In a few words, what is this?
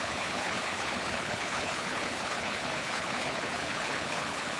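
rain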